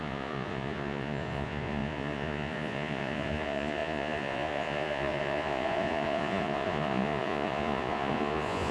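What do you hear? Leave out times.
Sydney Trains H-set OSCAR electric train (set H3) pulling out of an underground platform and picking up speed: a steady rumble of wheels and running gear, growing slowly louder.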